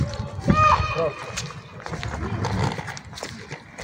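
A brief high-pitched vocal call, rising and falling, about a second in, over faint outdoor background noise.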